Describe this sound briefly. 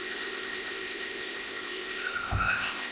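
Okuma LB35 II CNC lathe running a program.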